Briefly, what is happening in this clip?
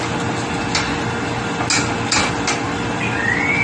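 Wooden spoon stirring food in a stainless steel pot, knocking against the pot in a series of irregular sharp taps over a steady background hum.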